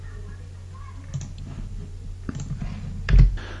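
A few faint computer mouse clicks, scattered and irregular, with a louder soft low thump near the end.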